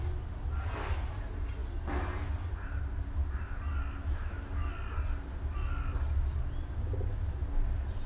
wilwerwiltz, church, bells
In the evening at the Saint-Willibrord church of Wilwerwiltz. In the distance the salarm signal of the closing train way gate, then an approaching train. Then the 19.00 church bells finished by the distant signal horn of the train, a car passing by another train arriving and a boy walking along whistling.
Wilwerwiltz, Kirche, Glocken
Abends bei der Sankt-Willibrord-Kirche in Wilwerwiltz. In der Ferne das Warnsignal der sich schließenden Bahnschranke, dann ein sich nähernder Zug. Dann um 19 Uhr die Kirchenglocken, schließlich das ferne Signal des Zuges. Ein Auto fährt vorbei, ein weiterer Zug kommt an und ein Junge spaziert pfeifend vorbei.
Die Kirche ist Teil des regionalen Kiischpelter Pfarrverbands.
Wilwerwiltz, église, cloches
Le soir à l’église Saint-Willibrord de Wilwerwiltz. On entend dans le lointain le signal d’alerte d’un passage à niveau qui se ferme puis le train qui approche.